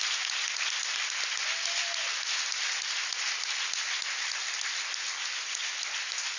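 A large audience applauding, a dense steady patter of many hands clapping that eases slightly near the end.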